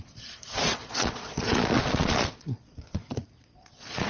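Rustling and crackling of dry bamboo leaves and stalks, with a sharp snap about a second in and a few smaller cracks after it.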